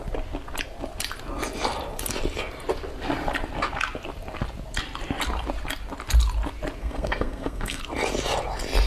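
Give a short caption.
Close-miked eating of raw shrimp marinated in chili-soy sauce: wet chewing, sucking and lip smacks, with short crunches and clicks as the shells are bitten and peeled.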